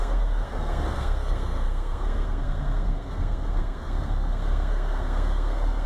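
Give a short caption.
Heavy rain and water running over a flooded street, a steady noisy rush with a low vehicle engine rumble underneath.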